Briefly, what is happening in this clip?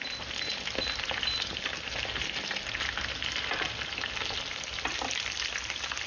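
Battered shrimp deep-frying in a pan of hot oil.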